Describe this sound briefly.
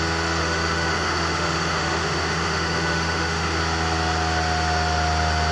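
Amphibious microlight trike's engine and pusher propeller running steadily in level flight, with only slight rises and falls in pitch.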